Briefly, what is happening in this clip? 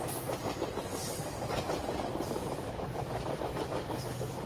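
A train passing.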